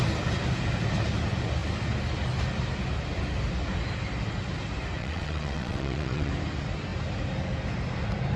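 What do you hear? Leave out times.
Freight train of tank cars rolling away on the rails: a steady low rumble of wheels on track that slowly fades as the rear of the train recedes.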